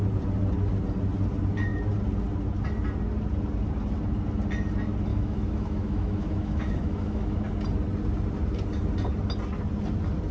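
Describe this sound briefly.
An engine running steadily at an even speed.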